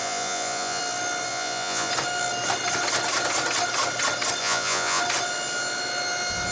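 Hydraulic forging press running with a steady whine as a hot steel billet is squeezed flat between its dies, with scattered light clicks.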